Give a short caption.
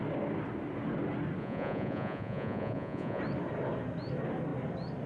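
Jet noise from a Boeing 737-800's two CFM56-7B turbofan engines as the airliner passes overhead.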